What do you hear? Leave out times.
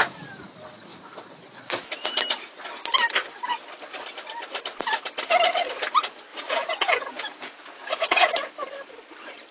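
Birds calling in the background, with scattered sharp clicks.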